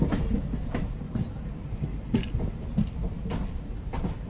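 Passenger train running, heard from on board: a steady low rumble with irregular sharp clacks as the wheels cross rail joints and points.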